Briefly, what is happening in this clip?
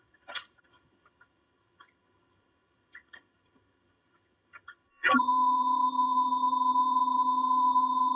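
A few faint clicks and rustles.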